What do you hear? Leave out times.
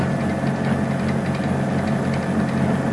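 Milling machine running.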